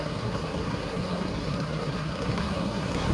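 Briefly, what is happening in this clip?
JCB 3DX Super backhoe loader's diesel engine running steadily as the machine works in mud.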